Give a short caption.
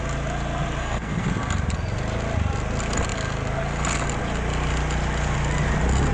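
Motorcycle engine idling with a steady low hum, with a few sharp clicks.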